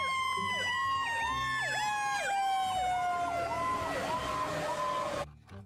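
Fire truck sirens: one long wail slides slowly down in pitch while a second siren yelps in quick sweeps about twice a second. Both cut off abruptly near the end.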